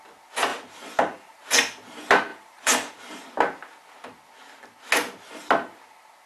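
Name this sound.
hand plane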